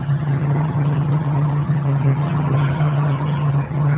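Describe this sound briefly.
A loud, steady low drone that holds one pitch without a break, with a few faint clicks over it.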